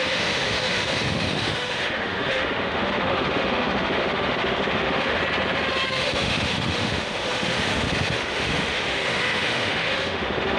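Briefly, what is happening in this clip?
Homemade circular saw rig ripping a beam of ketepeng wood. The large blade gives a steady cutting noise over the low running beat of the machine that drives it by belt.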